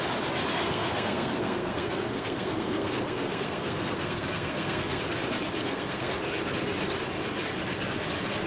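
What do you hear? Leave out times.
Open passenger cars of the Killesbergbahn, a narrow-gauge park railway, rolling along the track with a steady rumble and clickety-clack of the wheels as the train moves away.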